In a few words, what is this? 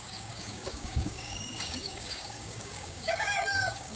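bird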